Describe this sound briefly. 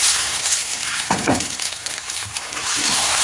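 Moong dal dosa batter sizzling on a hot, oiled cast-iron tawa.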